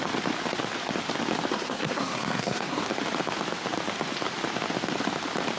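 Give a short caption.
Heavy rain falling steadily, with many close individual drops heard as sharp ticks over a constant hiss.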